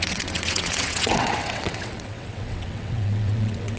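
Light crackling and small clicks of plastic being handled: fingers working the plastic hose connector and sleeve at a radiator, with plastic sheeting crinkling under the hand. The clicks are densest in the first second, and a low hum comes in near the end.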